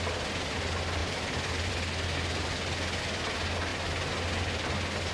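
Heavy diesel machinery running steadily: a Kobelco hydraulic excavator working beside a running Rubble Master mobile stone crusher. A constant low hum lies under a broad, even rush of machine noise.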